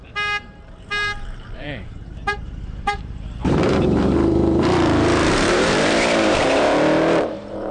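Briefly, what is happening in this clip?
A string of short car-horn toots.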